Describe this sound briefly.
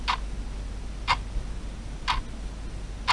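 A clock ticking steadily and evenly, faint and unaccompanied.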